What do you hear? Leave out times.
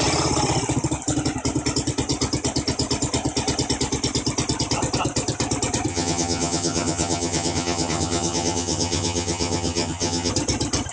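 1964 Heinkel Tourist 103 A2 scooter's single-cylinder four-stroke engine running after a full restoration, ticking over with an even firing beat.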